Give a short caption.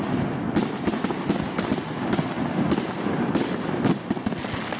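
Aerial fireworks bursting in a dense, unbroken run of bangs and crackle, with no pause throughout.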